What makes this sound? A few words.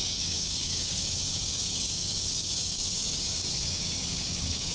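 cicada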